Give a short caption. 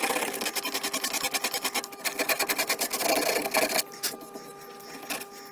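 Hand sanding of reclaimed timber with a folded sheet of sandpaper, rubbed quickly back and forth inside a curved cut-out in several runs with short pauses.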